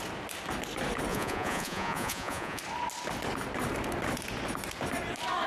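Stepping: feet stomping on a stage floor and hands clapping, a fast, uneven run of sharp hits.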